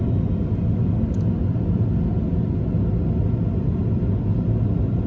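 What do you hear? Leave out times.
Steady low rumble of a Boeing 737-800's CFM56 jet engines and the airflow over the fuselage, heard from inside the passenger cabin in flight.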